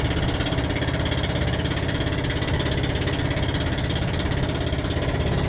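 Outrigger boat's engine running steadily while under way, a loud, rapid, even pulsing chug.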